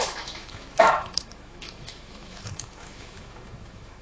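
Studio audience applause dying away, then one short, sharp yelp-like sound about a second in. After that only quiet room tone with a few faint knocks as gifts are set down on the side tables.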